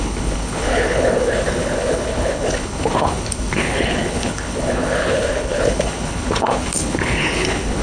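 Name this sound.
drinking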